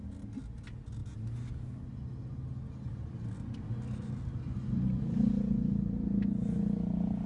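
Car engine and road noise heard from inside the cabin, steadily growing louder. A brief high-pitched tone sounds near the end.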